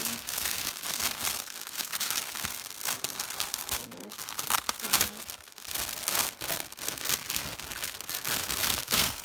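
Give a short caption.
Plastic packaging, a clear film wrap and a polythene mailer bag, crinkling and crackling as it is handled and pulled about.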